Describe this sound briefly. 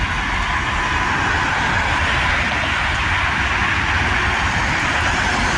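Steady traffic noise from cars and vans passing at speed on an elevated expressway, mostly tyre noise on the road surface, swelling as a group of vehicles goes by and easing a little as traffic thins.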